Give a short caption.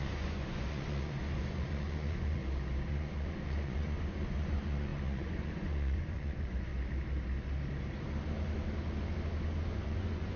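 An off-road vehicle's engine running steadily at low revs, its pitch shifting a few times as it drives a rough track.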